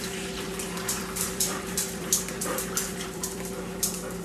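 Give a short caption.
A drink being poured from a plastic cup into a small zip-top plastic bag.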